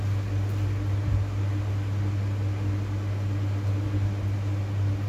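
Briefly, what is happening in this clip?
A steady low mechanical hum with a faint hiss under it, like an appliance motor running.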